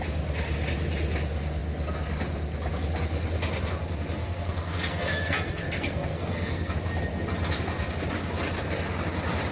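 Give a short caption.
Freight train tank cars rolling past: a steady low rumble of wheels on rail.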